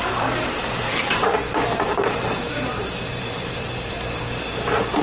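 Spatulas scraping and knocking across an oily electric griddle pan in two short runs, about one and a half seconds in and again about five seconds in, over a faint sizzle of hot oil.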